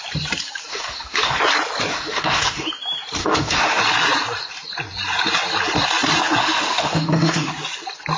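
Water splashing and sloshing, with several sharp splashes.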